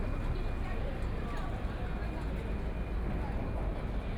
Walking through the old neighborhoods, Traffic Sound, Shopping street sounds, The crowd, Bicycle brake sound, Trumpet, Brakes sound, Footsteps, Bicycle Sound, Motor vehicle sound, Binaural recording, Zoom H6+ Soundman OKM II
Huangpu, Shanghai, China, 25 November 2013